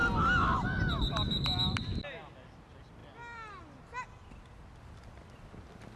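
Spectators shouting over wind buffeting the microphone, with a referee's whistle blown once, about half a second in, as a tackle ends the play. The sound drops away suddenly about one and a half seconds in, leaving faint distant voices and a single click.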